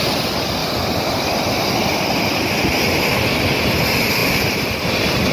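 Rough sea surf breaking on shore rocks and washing across a coastal road: a steady rushing, growing a little stronger near the end, with wind on the microphone.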